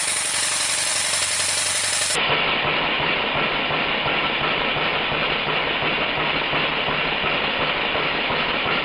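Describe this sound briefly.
Small single-cylinder model steam engine running on compressed air, its exhaust hissing with a quick, even rhythmic beat as the air blows the water out of it. It stands on two pads of Scotch-Brite, which keeps it quieter.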